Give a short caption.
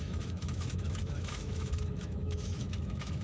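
Airbus A320-family airliner heard from inside the cabin during the landing roll, ground spoilers raised: a loud steady low rumble of the engines and wheels on the runway as the aircraft slows, with frequent short rattles.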